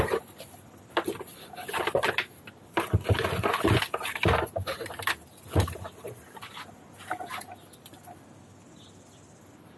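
Thin plastic bags rustling and crinkling in irregular bursts as they are pulled from a cardboard box and opened out by hand, with one sharper crackle about five and a half seconds in; the handling dies away near the end.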